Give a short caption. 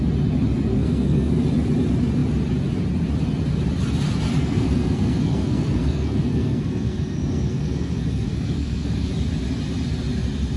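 SNCB class 27 electric locomotive and its M4 double-deck coaches arriving at an underground platform, a steady loud rolling rumble of wheels on rail as the coaches pass.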